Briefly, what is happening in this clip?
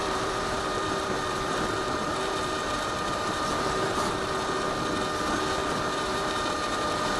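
Electric motor and propeller of an AXN Floater Jet foam RC plane whining at a steady pitch in flight, heard from a camera on the nose with wind rushing over the microphone.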